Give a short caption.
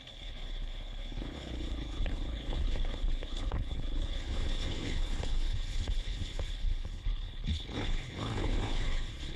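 Dirt bike engine running and revving repeatedly, the revs rising and falling several times, as the bike rides through a shallow, rocky creek.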